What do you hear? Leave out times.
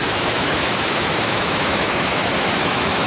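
Waterfall rushing steadily, a constant dense hiss of falling water.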